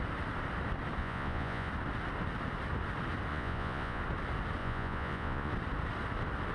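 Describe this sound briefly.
Steady road and wind noise of a vehicle driving at highway speed: an even, unbroken rush with no changes.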